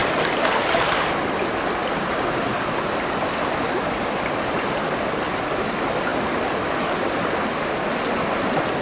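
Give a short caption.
Shallow river running over rocks, a steady rush of flowing water.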